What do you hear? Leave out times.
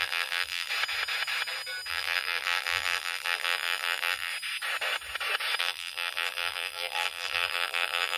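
Spirit box, a radio scanner sweeping through stations, giving a steady rush of static chopped into quick, even steps, with brief dips now and then.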